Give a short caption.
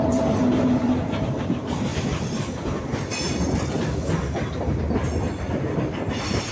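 WAG-9 electric locomotive and its long rake of open box wagons rolling slowly past at close range. The wagon wheels clatter steadily over the rail joints, with brief wheel squeals now and then.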